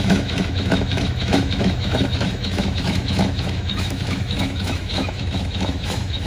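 Vision 60 quadruped robot walking over dry leaves and twigs: a quick, uneven patter of footfalls, several a second, over a steady low hum.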